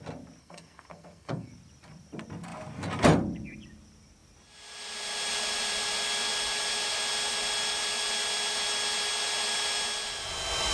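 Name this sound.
drill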